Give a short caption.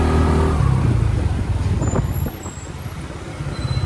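Kymco KRV 200 scooter's engine revving up and down again and again while riding in traffic, with road and wind noise.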